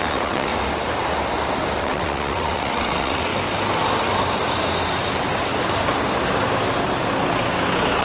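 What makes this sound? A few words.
road traffic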